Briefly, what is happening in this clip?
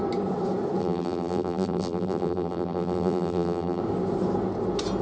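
Steel parts and tools clinking and knocking against a bench vise over a steady hum.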